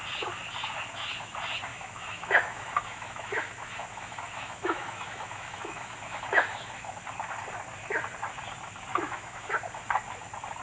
草湳, 桃米里 Puli Township - Ecological pool
Frogs chirping, Birds called
Zoom H2n MS+ XY
Nantou County, Taiwan, 3 May 2016